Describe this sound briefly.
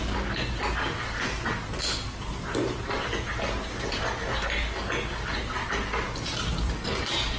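Close-miked eating sounds: chopsticks clicking irregularly against a glass dipping bowl, and wet chewing of boiled dumplings.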